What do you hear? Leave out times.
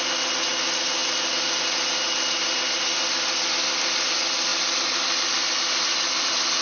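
John Deere combine running at harvest load while its unloading auger pours shelled corn into a grain cart: a steady engine drone with a thin high whine over a wide hiss.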